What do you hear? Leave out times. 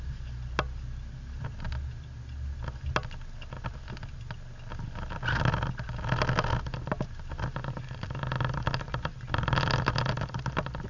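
Off-road 4x4 engine idling with a steady low hum, heard from inside the cab.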